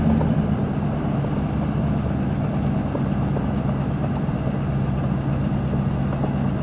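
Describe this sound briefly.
Truck engine running steadily, heard from inside the cab.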